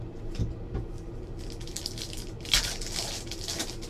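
Foil wrapper of a trading card pack being torn open and crinkled by hand. A few soft knocks at first, then crinkling that starts about halfway through, loudest near three-quarters of the way, dying away at the end.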